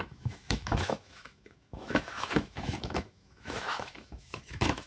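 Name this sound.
paper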